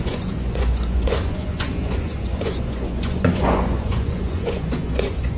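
Close-miked chewing and crunching of green papaya salad, with a few sharp clicks of a metal spoon against the plate, over a low steady hum.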